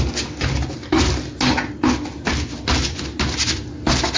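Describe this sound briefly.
A metal fork pricking a sheet of puff pastry in a parchment-lined baking tin.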